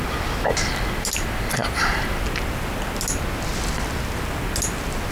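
Computer mouse clicking: a handful of faint, sharp clicks spread over several seconds, the loudest just under one and a half seconds in.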